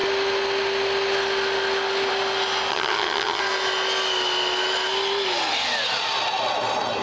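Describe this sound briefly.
Sliding miter saw spinning up and running at a steady pitch as its blade comes down through crown molding, a first trim cut just wide of the pencil mark.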